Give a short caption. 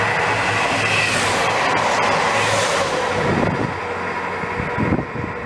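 Electric commuter train passing close at speed.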